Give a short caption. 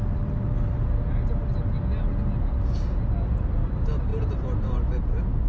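Steady low rumble of tyre and engine noise heard inside a car cabin at highway speed.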